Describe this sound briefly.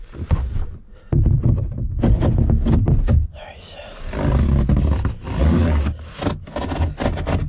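Irregular handling noise from hands-on work.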